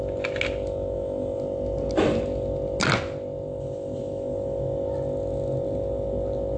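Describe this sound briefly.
Chunks of roasted clay snapped apart by hand.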